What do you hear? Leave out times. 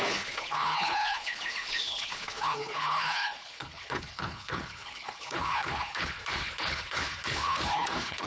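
Hammer driving nails into wooden planks in runs of quick strikes, with poultry calling loudly between and over the blows.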